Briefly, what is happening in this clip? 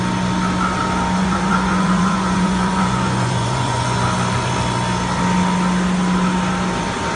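Panasonic window-type air conditioner running.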